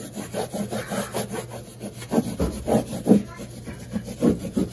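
A cloth disinfectant wipe rubbed quickly back and forth over a light switch plate and textured wall, a steady run of short scrubbing strokes.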